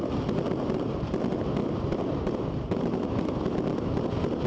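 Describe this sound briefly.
Fireworks display: a dense, continuous barrage of aerial shells bursting, the bangs running together with hardly a gap.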